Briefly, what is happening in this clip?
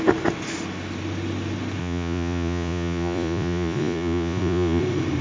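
A coin scratching the latex off a lottery scratch ticket in about ten quick strokes.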